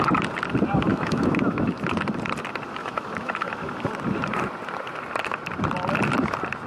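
Five-a-side football players calling out to each other across an outdoor pitch, with a loud shout near the end. Short sharp knocks of ball and boots are scattered throughout.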